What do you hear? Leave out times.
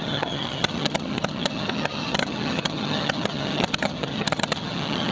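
Fireworks display: aerial shells bursting overhead, with many irregular sharp bangs and cracks over a steady background of noise.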